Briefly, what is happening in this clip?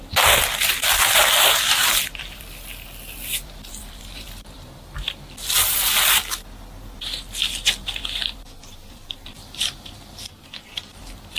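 Gloved hands mixing and kneading a soft, sticky rice-flour dough.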